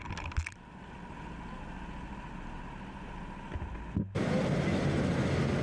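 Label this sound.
kart engine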